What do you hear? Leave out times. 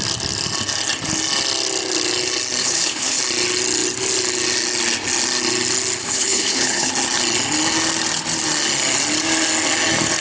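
Wood lathe running with a turning tool cutting into the spinning wood: a continuous rough scraping hiss over the lathe's steady hum.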